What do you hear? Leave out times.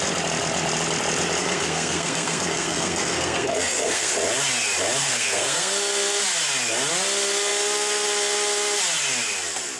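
Husqvarna 357 XP two-stroke chainsaw idling steadily.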